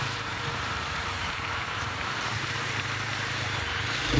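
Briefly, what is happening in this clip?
Motorcycle riding along a highway, heard from the handlebars: steady engine and road noise.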